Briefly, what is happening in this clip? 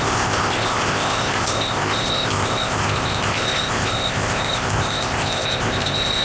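Steady rain falling on trees and grass.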